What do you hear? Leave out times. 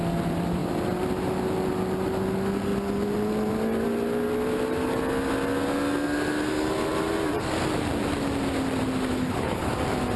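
Onboard sound of an F1 racing sidecar's 1000cc four-stroke motorcycle engine at racing speed. The engine note falls away under braking into corners and climbs under acceleration, with sharp pitch drops at gear changes, over a steady rush of wind.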